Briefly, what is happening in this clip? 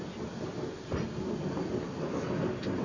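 A train rolling slowly along the track, its wheels and carriage rumbling.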